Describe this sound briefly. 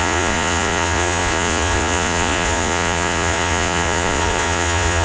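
Film projector running: a steady, very fast mechanical clatter over a low motor hum.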